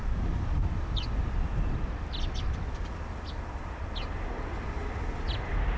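Small birds chirping in short downward-sliding notes over a low wind rumble on the microphone. Near the end the hiss of a landing Airbus A330's jet engines starts to grow louder.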